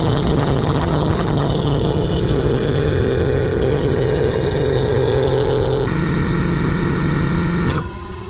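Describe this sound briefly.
VIAIR constant-duty onboard air compressor running steadily as it charges its air tank, a loud mechanical drone, with its add-on cooling fan running alongside.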